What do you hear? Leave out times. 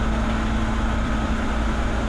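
Seibu 301 series resistance-controlled electric train running, heard inside motor car MoHa 301-10: a steady high whine over a constant wheel-on-rail rumble.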